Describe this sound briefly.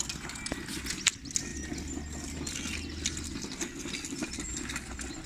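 Wind buffeting the microphone.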